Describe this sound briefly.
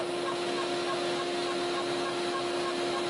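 CNC router spindle running with a steady whine while a V-bit plunges a row of halftone holes into painted plywood.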